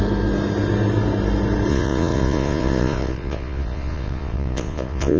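LiftMaster garage door opener motor humming, stopping about three seconds in. A few sharp clicks follow, and just after five seconds in the motor starts up again, louder.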